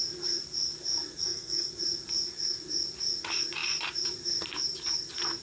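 A cricket chirping steadily, about three high chirps a second. From about three and a half seconds in come faint clicks of hard plastic parts being handled.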